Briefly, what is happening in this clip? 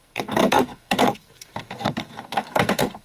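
Clicks and knocks of tools handled against plastic dash trim.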